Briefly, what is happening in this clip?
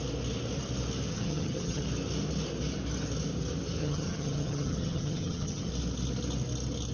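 Chevrolet Camaro 1LE with an aftermarket camshaft.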